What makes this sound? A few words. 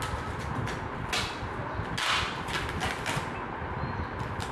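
packing tape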